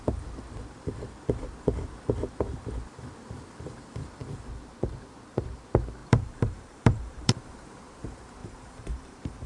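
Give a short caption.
Caran d'Ache oil pastel stick scraping and dabbing on drawing paper in short strokes.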